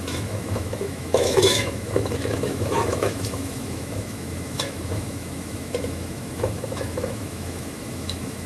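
A metal spoon stirring and scraping onions frying in oil in a metal pot, with clinks against the pot's side. It is loudest about a second in. A steady low hum runs underneath.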